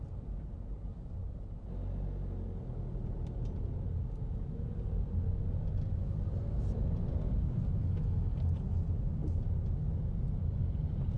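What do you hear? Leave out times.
Car driving at town speed, heard from inside the cabin: a steady low rumble of engine and tyre noise.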